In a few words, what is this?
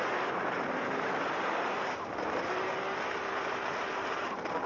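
race car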